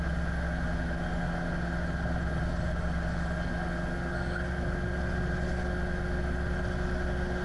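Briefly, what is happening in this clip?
Steady mechanical drone of an airliner pushback, from the tow tug and the aircraft's running engines, with a few constant hum tones over a low rumble.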